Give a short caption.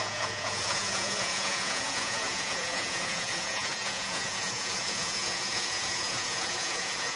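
Sawmill band saw running with a steady hissing whine as its blade cuts along a log.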